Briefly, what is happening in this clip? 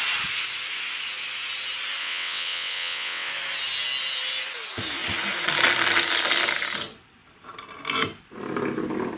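Angle grinder cutting notches into a small steel piece held in a bench vise.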